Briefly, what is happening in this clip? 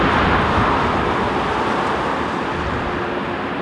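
Turbofan engines of a Boeing 777 airliner on short final passing close by: a loud roar with a high whine, fading as the jet goes down the runway.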